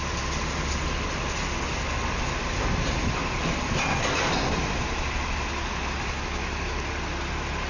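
Steady low engine rumble of an Alexander Dennis Enviro500 MMC double-decker bus driving close past in street traffic, with a brief louder burst of clattering noise about three and a half seconds in.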